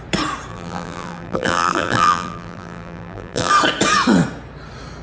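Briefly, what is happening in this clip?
A man coughing.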